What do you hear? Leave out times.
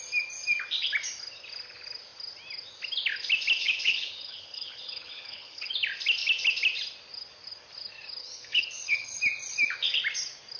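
Nightingale singing in four bursts of quick, varied phrases over a steady high-pitched cricket trill.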